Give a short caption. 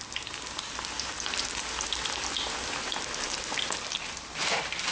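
Panko-breaded chicken cutlet deep-frying in hot oil in a small pot.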